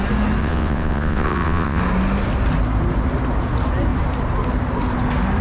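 Wind buffeting the microphone in a steady low rumble, with faint murmured voices now and then.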